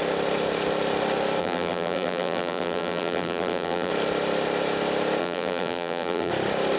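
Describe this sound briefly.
A minibike's small engine running steadily under way.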